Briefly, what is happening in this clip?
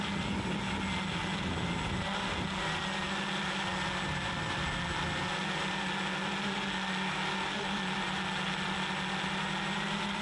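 Walkera QR X350 quadcopter's brushless motors and propellers running in flight: a steady hum with a high whine that drifts slightly in pitch as the throttle changes. It is heard close up from a GoPro mounted on the airframe.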